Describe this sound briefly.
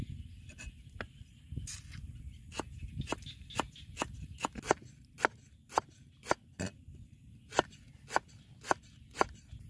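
Cleaver slicing a lemongrass stalk into thin rings on a wooden chopping block: sharp knocks of the blade on the wood.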